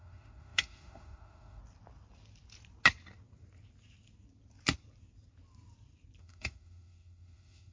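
Four sharp knocks, evenly spaced about two seconds apart, over a low steady rumble.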